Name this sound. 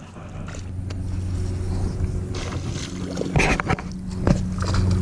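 motor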